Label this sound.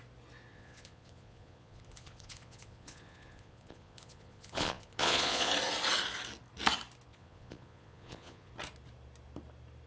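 scoring knife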